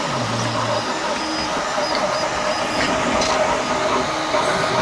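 A homebuilt Makeblock 3D printer running a print: its stepper motors whine in short held tones that jump from pitch to pitch as the print head moves, over a steady hum.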